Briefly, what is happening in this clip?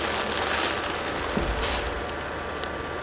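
Bathroom ceiling exhaust fan running with a steady hum while its foil flexible duct is handled, the foil crinkling and rustling in short bursts several times.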